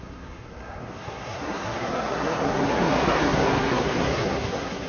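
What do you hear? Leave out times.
Ocean surf.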